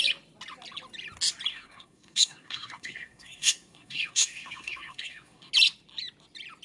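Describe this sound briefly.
Pet budgerigars chattering in a busy run of short, harsh squawks and chirps that follow one another closely. A few low thumps come in among the calls.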